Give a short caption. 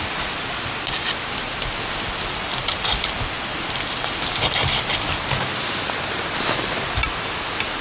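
Irregular sharp clicks and light taps with soft rustling.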